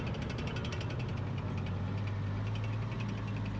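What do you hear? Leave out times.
A four-engine World War II bomber's radial engines drone as it flies low past.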